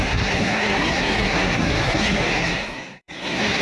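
Sea surf breaking on a coral reef, mixed with wind rushing over the microphone: a steady noise that cuts out abruptly for a split second a little after three seconds in, then carries on.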